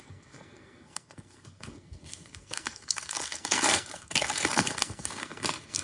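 Foil trading-card pack being torn open and crinkled by hand, then the cards handled. The irregular crackling rustle is sparse at first and busiest from about three seconds in until just before the end.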